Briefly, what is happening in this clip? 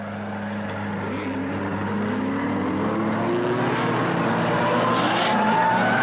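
Drift cars sliding sideways in tandem: several engines revving up and down on the throttle, with tyres skidding and squealing.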